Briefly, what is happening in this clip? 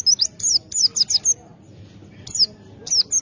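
White-eye (pleci) singing.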